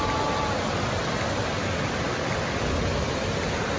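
Steady rushing of water pouring over a concrete dam spillway and the low stepped weirs below it.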